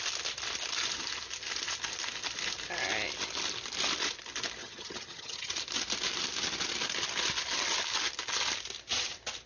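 A plastic chocolate-chip bag crinkling steadily as chips are shaken out of it, stopping suddenly just before the end.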